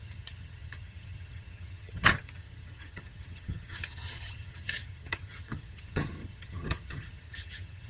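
Light clicks, taps and rubbing from plastic and glass enclosures being handled, with a louder knock about one and a half seconds in and another near the end, over a steady low hum.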